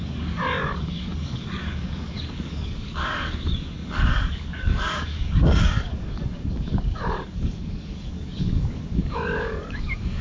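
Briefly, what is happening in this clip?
Several short animal calls in a series.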